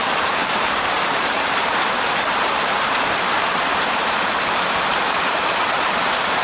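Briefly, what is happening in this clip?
Rain-swollen woodland creek flowing quietly, with a few faint clicks.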